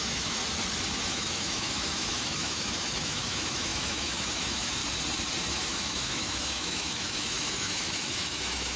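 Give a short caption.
CNC gantry plasma cutting torch cutting through metal plate: a steady hiss of the plasma arc and its gas jet.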